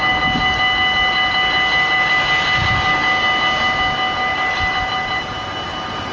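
Dutch level-crossing warning bells ringing steadily while the half-barriers rise after a train has passed. Part of the ringing cuts off about five and a half seconds in, as the barriers come fully up, and the sound drops in level.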